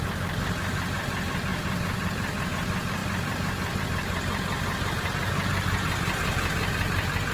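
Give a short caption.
Ford 7.3-litre Power Stroke turbo-diesel V8 idling steadily.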